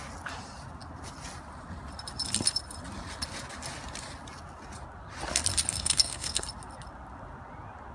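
Golden retriever's collar tags jingling in two short spells, the second louder and lasting about a second and a half, as the dog gets up from rolling in icy snow and shakes itself off.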